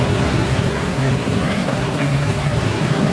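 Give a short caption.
Small rock waterfall spilling over stone ledges into a koi pond: a steady splashing and gurgling of falling water.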